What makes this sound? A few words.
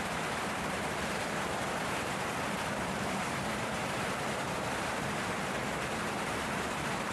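noise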